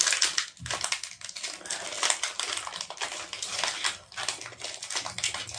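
Disney Lorcana trading-card booster pack wrapper crinkling as it is opened by hand, a steady crackle of many small rustles.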